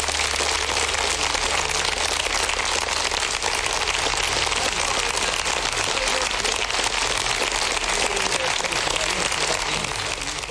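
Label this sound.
applause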